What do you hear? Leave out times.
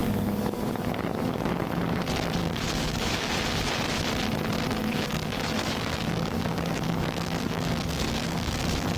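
A DJI Phantom quadcopter's electric motors and propellers buzzing in flight, the pitch shifting in small steps as the motors adjust.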